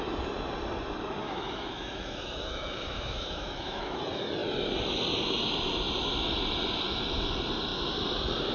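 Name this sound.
jet turbine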